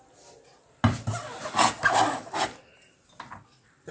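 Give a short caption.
Stainless steel cleaver scraping chopped onion across a cutting board and onto a steel plate.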